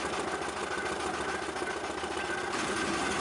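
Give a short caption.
4-inch scale Fowler BB1 ploughing engine running under steam.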